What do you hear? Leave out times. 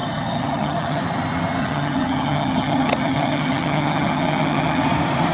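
Bell 206 JetRanger helicopter starting up on the ground: the turbine's whine rises steadily in pitch as the engine spools up and the main rotor gathers speed, the whole sound growing gradually louder.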